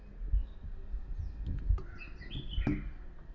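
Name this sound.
bird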